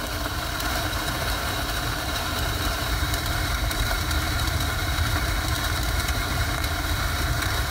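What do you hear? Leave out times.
Firework fountain burning in a fireplace.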